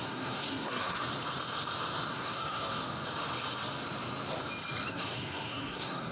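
Dental suction tip hissing steadily in the patient's mouth as an implant handpiece drives a mini dental implant into the upper jaw. A short faint beep comes about four and a half seconds in.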